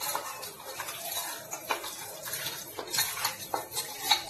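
Raw mutton pieces being mixed by hand with salt and spice powders in a steel bowl: faint, irregular soft clicks and rustles of meat and fingers against the bowl.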